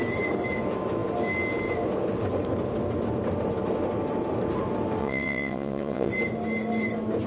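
Narrow-gauge Duro Dakovic diesel railcar running along the track, a steady rumble of engine and wheels, with short high-pitched squeals coming and going several times.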